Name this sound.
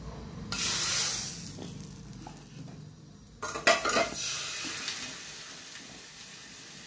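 sizzling tempering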